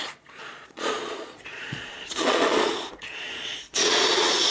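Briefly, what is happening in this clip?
A man blowing up a white light-up balloon by mouth.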